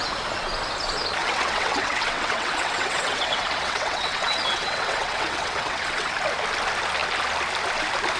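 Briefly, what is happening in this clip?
River water running steadily over shallows, a continuous rushing and trickling.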